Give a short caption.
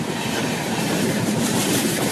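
A WAP-5 electric locomotive and its train of passenger coaches pass close by at speed.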